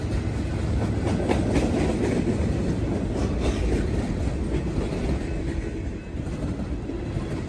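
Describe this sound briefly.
Freight cars of a passing Union Pacific train rolling by close at hand, their steel wheels clacking over the rail joints.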